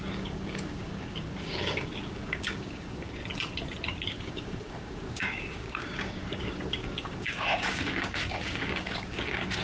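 Close-miked wet eating sounds: chewing and lip smacking, and sticky fingers working in butter sauce, with a couple of sharp clicks. Near the end comes biting into buttered corn on the cob.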